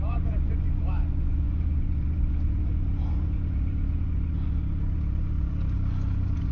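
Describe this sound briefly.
Turbocharged 2.34-litre Duratec four-cylinder of a Mazda RX-8 running at low speed, a steady low drone heard from inside the car as it creeps along.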